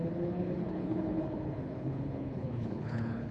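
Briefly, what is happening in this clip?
A few knocks and clatters.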